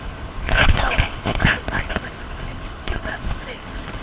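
A few sharp knocks from a GoPro camera being handled right up against it, the loudest about two-thirds of a second in, with brief bits of a child's voice between them.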